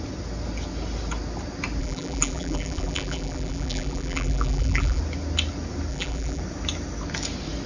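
A person chewing a bite of cheesy garlic bread: faint, scattered mouth clicks and smacks. A brief low rumble comes about four and a half seconds in.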